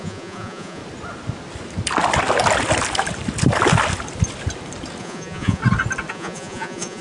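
Stream water splashing and sloshing for about two seconds, with one sharp knock in the middle, followed by a few faint clicks.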